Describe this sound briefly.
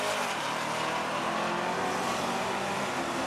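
Modern HEMI V8 drag car launching.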